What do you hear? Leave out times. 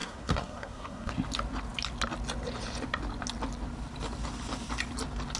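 Close chewing and biting of a meal of rice with chicken gizzard curry eaten by hand: irregular crisp clicks and small crunches, over a faint steady low hum.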